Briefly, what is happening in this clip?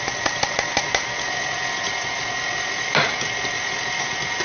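KitchenAid stand mixer running steadily, its beater working thick cake batter in a steel bowl.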